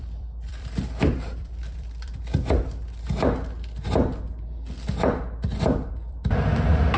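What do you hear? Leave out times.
A knife chopping green onions on a cutting board, about nine slow, separate strokes.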